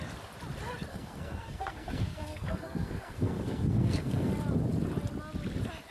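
A person's voice calling out now and then over a low, gusty rumble of wind and water, which is loudest about four seconds in.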